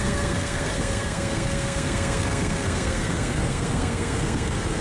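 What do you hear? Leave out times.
A model airplane's motor and propeller running in flight, recorded on board as a steady drone over heavy rushing wind noise.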